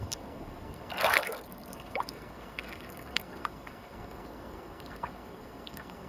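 Dead Sea water lapping and trickling, with scattered small drips and clicks and one louder splash about a second in.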